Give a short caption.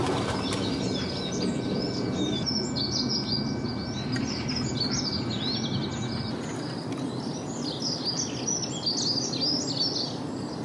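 Garden songbirds chirping and singing in many short, high calls.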